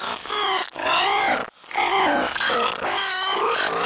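Heavily distorted, pitch-warped voice-like audio: a string of short, bending, squealing and grunting sounds with a brief break a little under two seconds in.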